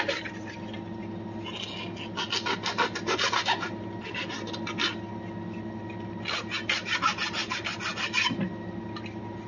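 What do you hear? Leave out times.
Metal file rasping on the edge of a 3D-printed plastic part in four bursts of quick strokes.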